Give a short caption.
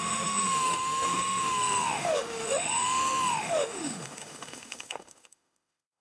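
Skywalker FPV plane's electric motor and propeller running on the ground with a steady high whine.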